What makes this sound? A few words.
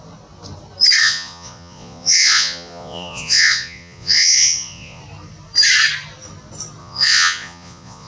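monkey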